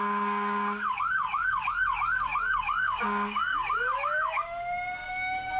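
Emergency-vehicle horn held for about a second, then a siren yelping at about three cycles a second, cut by a short horn blast. Near the end a siren wail winds up in pitch and holds, heard from inside a fire truck's cab.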